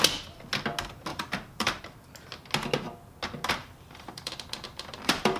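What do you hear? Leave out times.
Plastic toner bottles being handled and pushed into the toner slots of a Kyocera 6030 colour laser printer: a run of irregular plastic clicks and knocks.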